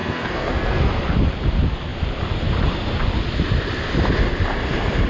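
Rough sea surf breaking and washing over coastal rock ledges, with wind buffeting the microphone in gusts.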